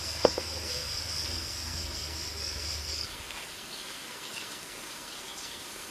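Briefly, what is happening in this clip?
Insects trilling steadily at a high pitch over a low hum.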